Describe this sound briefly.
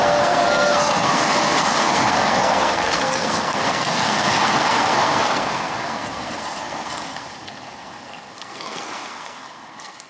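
Sea-wave sound washing in slow swells.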